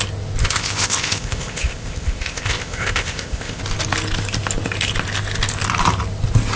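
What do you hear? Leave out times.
Clear slime packed with mini wooden clothespins being squeezed and kneaded by hand, making a dense run of sticky clicks, pops and crinkles.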